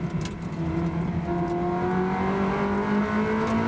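Ferrari 360 Challenge race car's V8 engine heard from inside the cockpit, running under load, its note rising slowly as the car accelerates.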